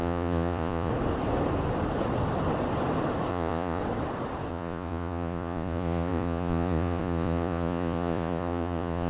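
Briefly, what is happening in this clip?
Sea waves breaking among rocks on a rocky shore.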